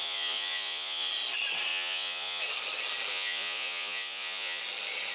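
A Makita GA4030 4-inch angle grinder running with an abrasive disc pressed against a cast iron brake rotor, scrubbing rust off its hub-mounting face. The motor whine wavers in pitch as the disc is worked across the metal, over a steady rasping hiss.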